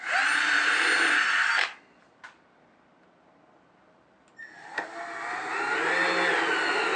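Cordless drill boring a pilot hole through a steel figure-eight tabletop fastener into the wood. It runs steadily for about a second and a half and stops with a click. After a pause the drill drives a screw through the fastener for about three seconds, its motor whine rising and then falling.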